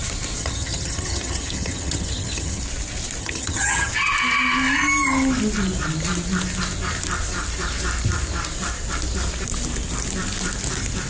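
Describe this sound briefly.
Baby rabbits gnawing at a raw corn cob: faint, scattered nibbling clicks.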